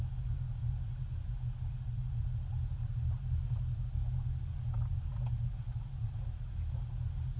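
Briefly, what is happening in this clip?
Boat engine running at slow, no-wake speed: a steady low rumble with no change in pitch.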